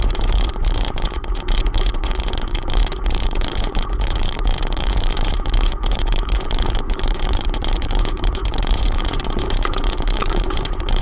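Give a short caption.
Loud, steady rumble of a ride up a gravel track as picked up by a handlebar-mounted camera: vibration and wind noise with a constant low hum and a couple of steady tones, unchanging throughout.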